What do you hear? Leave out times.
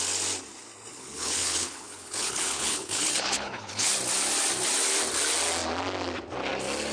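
Engines of a loaded truck and Toyota 4x4s revving hard as they work through deep mud.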